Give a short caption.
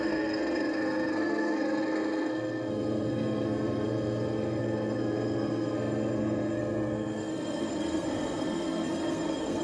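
Mazak Variaxis i-800T five-axis machining centre milling the teeth of a metal spiral bevel gear with an end mill.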